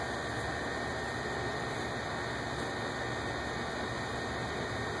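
Steady hiss and low hum of room ventilation running, with no distinct events.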